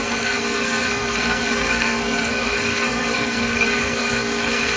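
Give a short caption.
Film projector running: a steady motor and fan whir with a constant hum of several fixed tones, unchanging throughout.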